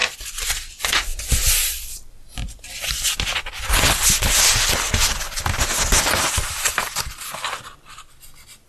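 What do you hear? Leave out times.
A sheet of paper being folded and creased by hand, rustling and sliding against a cutting mat in short bursts.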